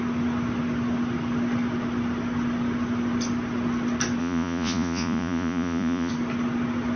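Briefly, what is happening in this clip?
Steady hum of a running appliance, one constant low tone over an even hiss.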